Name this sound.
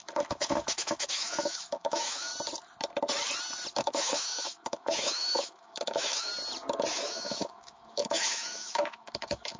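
hand tools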